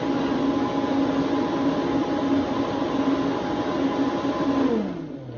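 Vitamix blender running steadily at high speed, blending chickpeas and their liquid into hummus. About four and a half seconds in it is switched off and the motor winds down with a falling pitch.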